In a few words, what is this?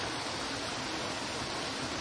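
stream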